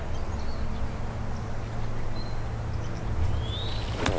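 A golf club strikes the ball once near the end: a single sharp crack. Before it there is a quiet outdoor background with a few faint bird chirps.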